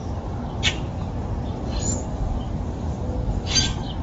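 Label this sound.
bird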